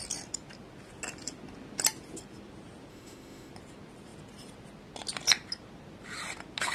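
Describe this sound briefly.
Plastic lamp holder's black threaded cap being handled and screwed on. There are a few light clicks.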